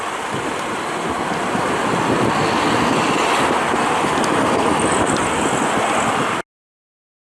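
Jet noise from a Boeing 737-800's two CFM56-7B turbofan engines at takeoff thrust as the airliner climbs away, a loud steady roar. It cuts off abruptly near the end.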